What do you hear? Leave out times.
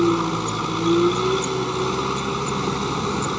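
Kubota M6040SU tractor's diesel engine running steadily under load as it drives a rotary tiller through mud, its pitch wavering slightly and the sound slowly fading as the tractor moves away.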